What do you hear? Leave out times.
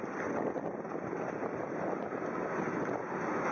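Wind noise on the microphone of a Sony DSC-HX5 camera mounted on a moving bicycle: a steady rushing buffeting that covers the street sounds.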